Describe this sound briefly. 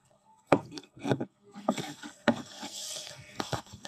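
Handling a model made of stacked cardboard slices: a string of sharp taps and clicks.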